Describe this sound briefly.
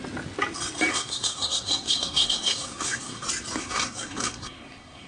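Metal spatula stirring and scraping a thick lentil filling against the side of a metal karahi.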